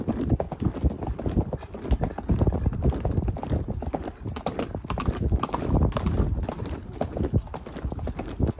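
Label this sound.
horse hooves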